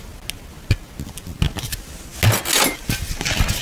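Hard plastic toy gun parts clicking and knocking as they are fitted together. A few light clicks come in the first second, and a louder cluster of snaps and clatter comes about two and a half seconds in.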